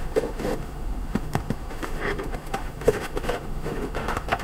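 Fingers working open the lid flap of a cardboard mug box: a run of short, irregular scrapes, taps and rustles of paperboard.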